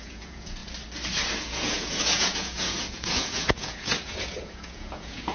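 Hands handling a large cardboard monitor box: uneven scraping and rustling of cardboard and packing tape, with a sharp knock about three and a half seconds in.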